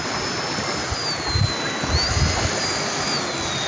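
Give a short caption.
Redcat Gen 8 RC crawler's electric drivetrain whining at a high pitch that rises and falls with the throttle, over a steady wash of wind and surf.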